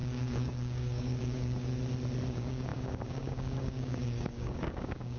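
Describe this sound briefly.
Quadcopter's electric motors and propellers buzzing steadily, heard from the camera riding on the craft, with a thin high whine above.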